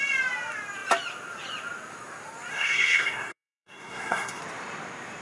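A cat meowing twice, each meow rising and then falling in pitch, with a single sharp tap about a second in. The sound cuts out briefly after the second meow.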